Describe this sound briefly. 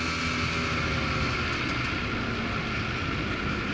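Polaris Trail Blazer ATV engine running while riding a dirt trail.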